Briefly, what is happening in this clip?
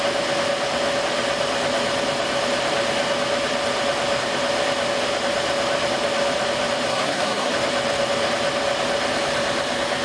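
Laser engraver running while it etches, its head moving rapidly back and forth: a steady whirring hum with one constant mid-pitched tone.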